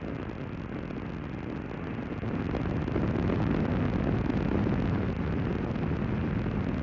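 Space shuttle Columbia's rocket exhaust rumbling during ascent, a steady low noise that grows louder about three seconds in.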